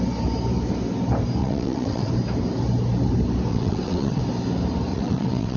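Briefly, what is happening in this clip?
Motorboat engine running steadily under way, a low droning hum, with the rush of the churning wake.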